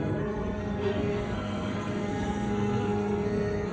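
Metal powder briquetting press running, with a steady machine hum made of several held tones. This is typical of its hydraulic power unit during a pressing cycle.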